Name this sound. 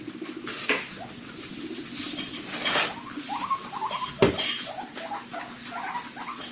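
guinea pig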